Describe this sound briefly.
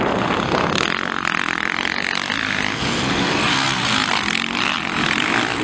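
Motocross dirt bike engines racing on a dirt track. Their engine notes rise and fall repeatedly as the riders rev through jumps and turns.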